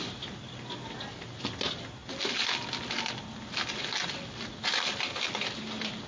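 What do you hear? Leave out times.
Plastic cling film crinkling and rustling as it is pulled out and pressed around a block of dough, in short irregular bursts with a few sharp crackles.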